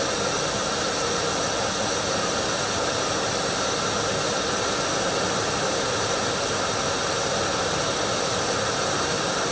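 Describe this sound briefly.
Gas canister stove burning at full flame with a steady rushing hiss, heating a metal mess kit pan of water that is nearing the boil.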